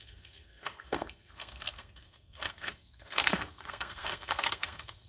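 Clear plastic bag crinkling as it is picked up and handled, in several short bursts.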